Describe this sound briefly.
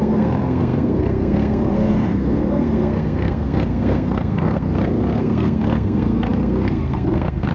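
ATV engine running under load, revving up and down over and over.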